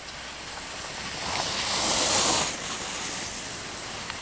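Skis hissing and scraping across groomed snow as a skier passes close by, swelling to its loudest about two seconds in and fading as the skier moves away.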